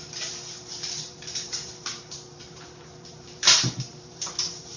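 A plastic tub of Cool Whip being opened by hand: light clicks and scrapes of the plastic lid and seal, with one louder sudden sound about three and a half seconds in.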